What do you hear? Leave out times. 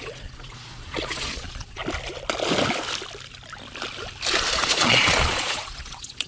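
Irregular knocks, bumps and sloshing on a kayak as a freshly caught redfish is handled for measuring.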